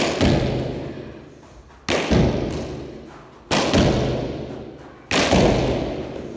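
A hurley striking a sliotar against a wall, four times at an even pace about every second and a half. Each crack of the stick is followed a quarter second later by the ball hitting the wall, and both ring on in the echoing alley.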